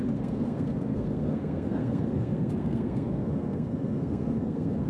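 Cabin noise of an Airbus A320-200 climbing out after takeoff: engine and rushing-air noise heard from a seat over the wing, a steady low rumble with no change in level.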